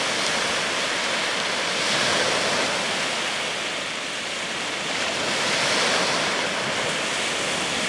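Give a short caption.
Small sea waves washing onto the shore.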